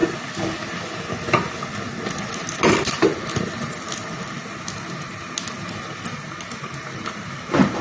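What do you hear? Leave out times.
Samosas deep-frying in a pot of oil with a faint steady sizzle.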